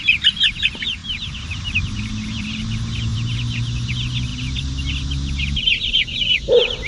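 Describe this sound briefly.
A flock of young Cornish cross broiler chicks peeping all together, a dense, continuous chorus of high cheeps.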